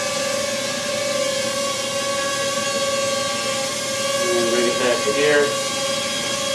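Ryze Tello mini quadcopter hovering, its four small propellers making a steady, unbroken whine.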